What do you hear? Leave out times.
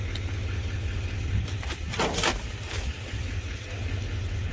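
Rummaging through cardboard produce boxes and plastic bags in a dumpster: irregular rustles, crinkles, scrapes and knocks.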